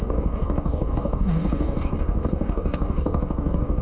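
Car engine idling, a steady low rumble with a fast, even pulse, heard from inside the cabin.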